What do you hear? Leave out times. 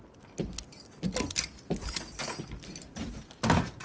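A run of light clicks and knocks, like small metal and wooden objects being handled. The loudest knock.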